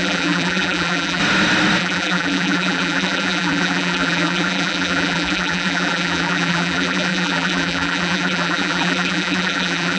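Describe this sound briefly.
Van's RV-10's piston engine and propeller droning steadily in flight, with airflow rushing over an outside, wing-mounted microphone.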